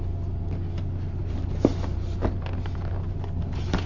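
Cardboard box lid being handled and lifted off, with a few sharp clicks and taps over a steady low room hum.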